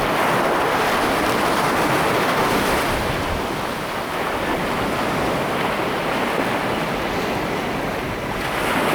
At the beach, Sound of the waves, Birds sound, traffic sound, Not far from temples
Zoom H2n MS+XY